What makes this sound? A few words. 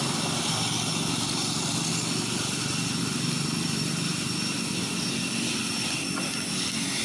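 engine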